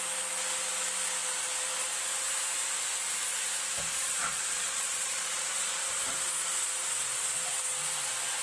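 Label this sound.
metal tubing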